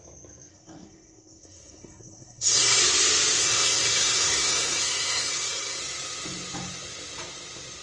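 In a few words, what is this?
sizzling milk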